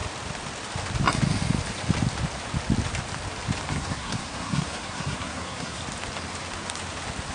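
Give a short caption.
Irregular low rumbling and bumping of wind buffeting and handling noise on a phone microphone, over a faint steady hiss.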